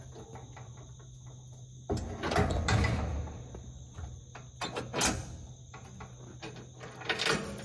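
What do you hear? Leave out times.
Metal clanks, knocks and rattles of trailer hitch hardware being worked at a pickup's ball hitch.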